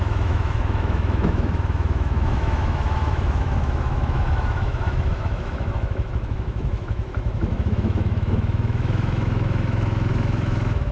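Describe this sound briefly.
Honda Super Cub C125's single-cylinder engine running steadily while riding on the road, with rushing wind noise.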